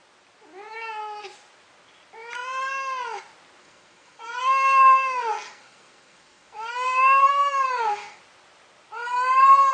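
Tabby-and-white domestic cat meowing five times, about two seconds apart, each call rising then falling in pitch; the first two are softer and the last three louder and longer.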